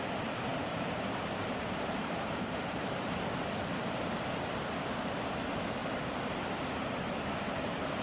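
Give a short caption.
Copper Falls cascading over tiers of rock ledges: a steady, even rush of falling water.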